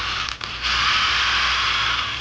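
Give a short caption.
Milwaukee Fuel cordless driver spinning out the clutch spring bolts of a Yamaha YZ250 two-stroke engine, one bolt after another.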